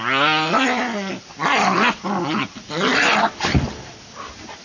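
A Scottish terrier and a Bouvier des Flandres growling and snarling at each other as they scuffle, in rapid wavering bursts for about three and a half seconds, then a thump and near quiet.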